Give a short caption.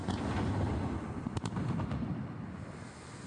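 Fireworks display.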